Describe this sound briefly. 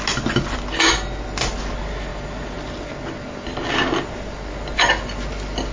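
Metal fork clinking and scraping against plates in scattered short clatters while food is moved from one plate to another.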